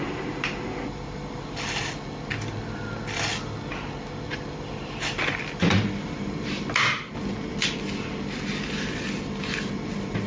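Kitchen handling sounds: scattered small clicks and taps, a low thump about five and a half seconds in, then a sharp click a second later, the loudest sound here, like a cupboard door or lid shutting.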